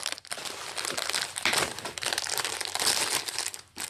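A small clear plastic bag crinkling as it is handled and opened by hand, in a string of irregular crackles, loudest about three seconds in.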